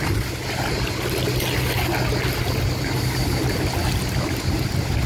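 Sea water noise over a steady low hum.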